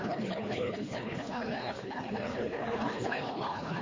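Many people talking at once in small groups around tables, a steady hubbub of overlapping conversation in which no single voice stands out.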